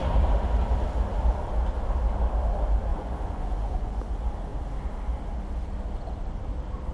enregistré prés de lautoroute A10